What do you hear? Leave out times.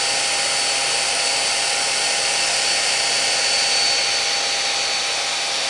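A switch clicks.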